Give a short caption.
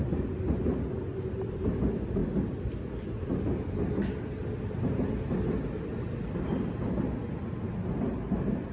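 A train running along the elevated railway viaduct overhead: a steady low rumble.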